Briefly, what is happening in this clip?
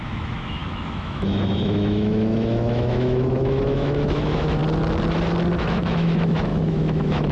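A steady rush of noise.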